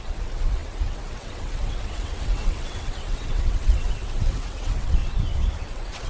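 Woodland ambience: a steady low wind rumble on the microphone, with a few faint bird chirps in the middle.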